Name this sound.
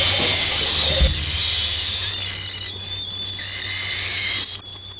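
cockatiel chick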